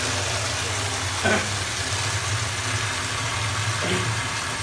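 Water running from a hose into a plastic watering can: a steady hiss that starts abruptly as the tap is opened, over a low steady hum.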